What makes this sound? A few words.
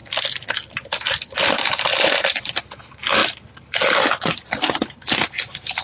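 card pack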